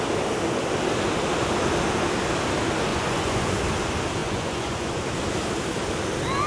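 Ocean surf breaking on a sandy beach: a steady rushing wash of waves. Near the end a few short, high, arching calls sound over it.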